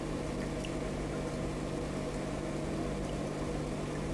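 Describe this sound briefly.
Turtle tank's water filter running: a steady low hum with faint trickling water and a few small scattered ticks.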